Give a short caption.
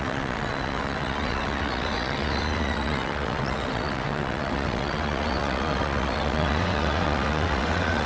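Distant aircraft drone: a steady low rumble under outdoor noise.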